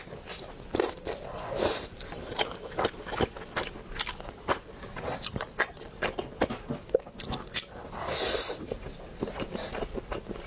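Close-miked eating sounds: wet chewing and lip smacks on a roasted chicken drumstick, then noodles being slurped, with a long loud slurp a little past eight seconds in.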